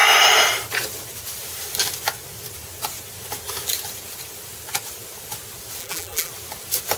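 Small scattered clicks and taps of screwdriver tips and fingers working a circlip and O-ring down onto a 120mm cooling fan's hub shaft, after a loud scrape that fades out within about a second.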